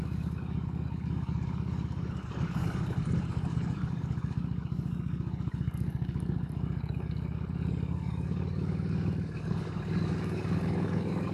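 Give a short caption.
Harley-Davidson Road King's V-twin engine running steadily under way, a low, even pulsing exhaust note.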